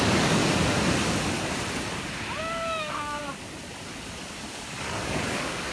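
Surf breaking and washing up a pebble beach: loudest at first, easing off in the middle, then building again. About two and a half seconds in, a person gives a brief high shout.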